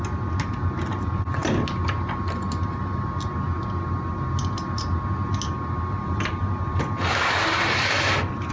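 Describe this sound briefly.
Screwdriver and hands working a rear road wheel off a Kyosho Blizzard RC tracked chassis: scattered small clicks and ticks of metal on plastic.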